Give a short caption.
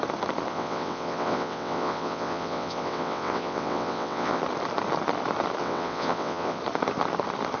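Steady rain falling, with many small drop ticks through an even hiss.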